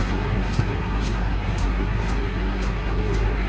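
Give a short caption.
Truck engines of a heavy articulated dump truck and a pickup truck approaching on a gravel haul road.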